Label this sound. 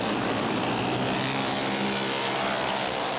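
go-kart engine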